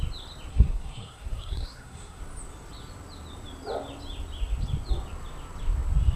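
Many small birds chirping continuously in the background, with irregular low rumbling that swells and fades as the loudest sound.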